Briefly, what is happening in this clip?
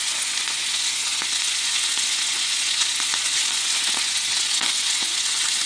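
Muntjac venison steaks searing in hot olive oil in a frying pan: a steady sizzle with scattered spits and crackles, and one louder pop late on.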